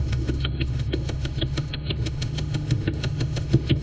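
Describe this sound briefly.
Female barn owl scratching at very high speed inside a nest box.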